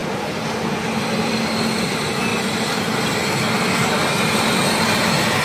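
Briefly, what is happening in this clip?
Steam-hauled train's passenger coaches rolling past on the track: a steady rumble and wheel noise with a low hum, slowly getting louder.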